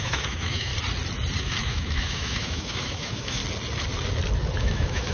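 Dry pine needles crackling and rustling faintly as they are twisted and worked by hand into a tinder bundle.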